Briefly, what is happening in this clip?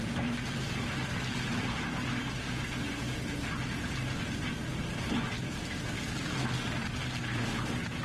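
A Kubota SVL95 track loader's diesel engine runs hard under load, driving a hydraulic disc mulcher whose toothed disc is grinding brush and small trees into mulch.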